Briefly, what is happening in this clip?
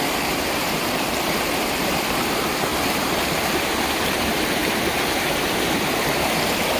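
Steady, even rush of a fast-flowing river and waterfall, water running continuously with no breaks.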